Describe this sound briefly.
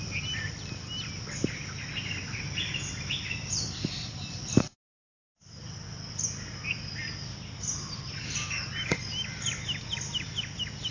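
Small birds chirping and trilling in a tree, many short repeated calls, over a steady high insect drone and a low background rumble.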